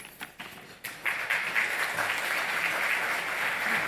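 Audience applauding, starting about a second in and then going on steadily.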